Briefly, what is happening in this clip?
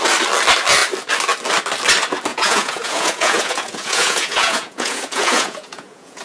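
Inflated latex modelling balloons squeaking and rubbing against each other under the hands, in irregular stretches with brief pauses.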